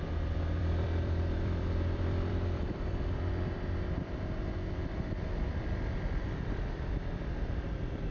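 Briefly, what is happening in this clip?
Motor scooter engine running at road speed, its note rising and falling with the throttle, over a heavy, steady rumble of wind and road noise.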